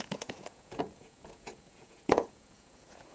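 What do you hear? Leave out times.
Small plastic Littlest Pet Shop figurines hopped by hand along toy-house floors: quick runs of light clicks and taps in bursts.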